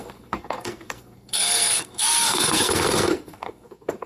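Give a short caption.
Milwaukee Fuel brushless cordless drill driving Phillips screws into a plastic housing in three short bursts, the first the longest. The motor's whine rises and falls in pitch within each burst, with small handling clicks between them.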